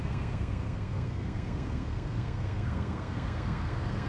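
Steady street traffic noise: a continuous low rumble of passing vehicles.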